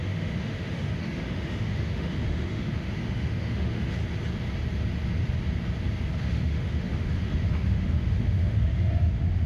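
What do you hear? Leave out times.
Inside the cabin of a Boeing 787-8 during takeoff.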